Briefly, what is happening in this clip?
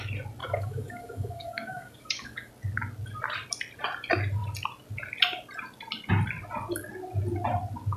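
Close-up mouth sounds of people eating ripe mango slices: wet sucking, slurping, lip smacks and chewing.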